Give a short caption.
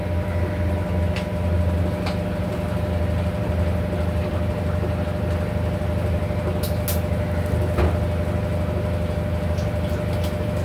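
Steady low hum of a running motor or appliance.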